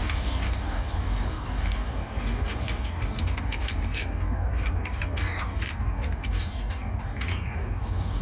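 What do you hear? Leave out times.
A cat crunching dry kibble, a run of sharp clicks as it chews.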